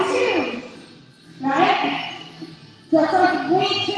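A woman's voice in short, loud phrases about every second and a half, each one trailing off.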